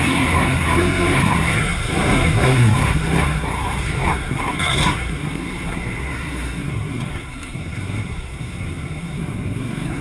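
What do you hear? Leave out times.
All-terrain vehicle (quad bike) engine running and revving, its pitch repeatedly rising and falling with the throttle while driving through mud.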